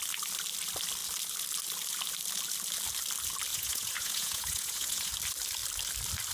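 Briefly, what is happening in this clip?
Water from a spring-fed garden waterfall trickling and splashing onto stones and pebbles.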